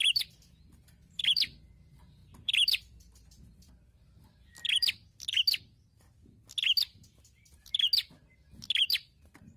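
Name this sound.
prenjak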